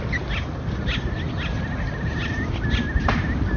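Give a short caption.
Birds calling over a low background rumble.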